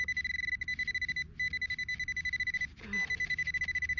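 Nokta AccuPoint pinpointer beeping rapidly on one high pitch, about ten beeps a second, in three runs with short breaks: it is sounding off on a buried metal target.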